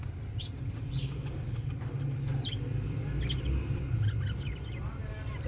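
Budgerigars giving short, high chirps every second or so, over a steady low hum.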